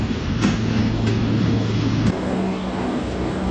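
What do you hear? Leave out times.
Steady low mechanical hum of kitchen equipment.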